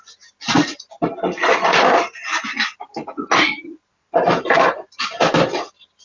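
Irregular knocks and clatter of craft paint bottles and supplies being picked up and set down on a worktable while someone looks for a paint colour.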